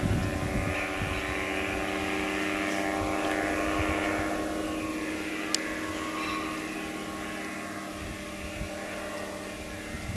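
Rotax 277 single-cylinder two-stroke engine of an Earthstar Laughing Gull ultralight droning steadily in flight overhead, slowly growing fainter as the aircraft flies away. A few brief low bumps sound near the start and near the end.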